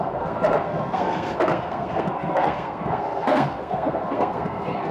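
Local electric train running on the track, heard from inside the front of the car: a steady running noise with sharp wheel clacks over the rail joints about once a second.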